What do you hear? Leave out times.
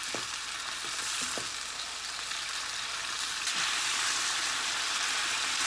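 Thinly sliced beef sizzling in a frying pan in a sweet soy-based sauce as it is stirred and turned with chopsticks.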